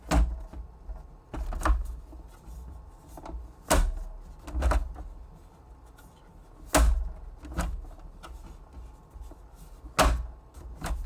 Sound effects > Objects / House appliances
COMPhono-Blue Snowball Microphone, CU Record Player, Crosley, Door, Open, Close Nicholas Judy TDC
A crosley record player door opening and closing.
Blue-brand, Blue-Snowball, close, door, foley, open, record-player